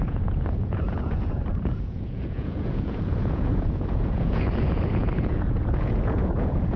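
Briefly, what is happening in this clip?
Wind rushing over the microphone of a camera worn by a skier on a downhill run.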